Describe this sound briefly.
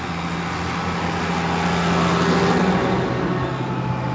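M113 tracked armoured personnel carriers driving past, engines running. One passes close and loud.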